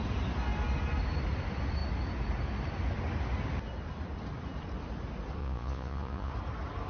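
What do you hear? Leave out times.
Road traffic noise.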